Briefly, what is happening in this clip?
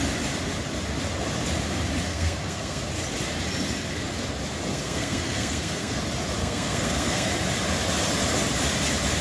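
Loaded rail train rolling by, steel wheels running steadily over the track with a clickety-clack and some wheel squeal.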